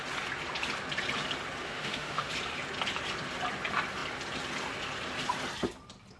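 Kitchen tap running into the sink as eggshells are rinsed under it, with water splashing; the tap is shut off about five and a half seconds in.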